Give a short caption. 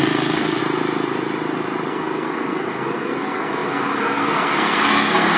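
Motor traffic running past.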